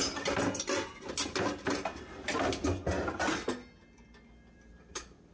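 Stainless steel pots and pans clanking and scraping against each other on a cabinet shelf as a copper-bottom Revere Ware pan is pulled out: a quick run of metal knocks for about four seconds, then a single faint click about a second later.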